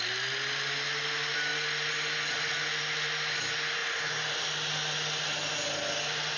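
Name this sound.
angle grinder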